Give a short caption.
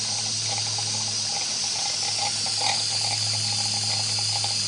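Cotswold Heritage Perseus model steam engine running steadily: a continuous hissing rush of steam with an even running tone underneath.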